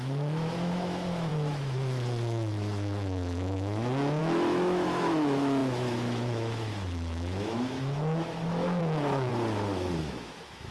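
Toyota Surf/4Runner engine revving hard while pushing through a deep, fast river crossing. The revs climb and fall in about three surges, with the rush of water and spray underneath.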